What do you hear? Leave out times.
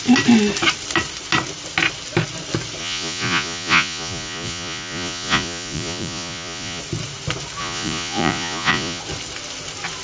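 Garlic and ginger sizzling in butter in a frying pan, being browned.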